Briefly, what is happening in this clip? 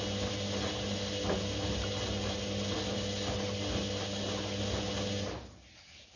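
Candy CS1292D3 washing machine turning its drum during a rinse: a steady motor hum with water and laundry sloshing in the drum.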